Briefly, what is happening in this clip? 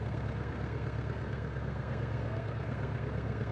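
A Cessna 140's four-cylinder, horizontally opposed engine and propeller running at a steady speed, a constant loud drone with no change in pitch.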